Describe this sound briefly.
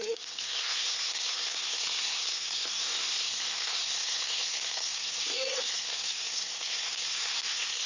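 Snake pieces frying in hot oil in a pan.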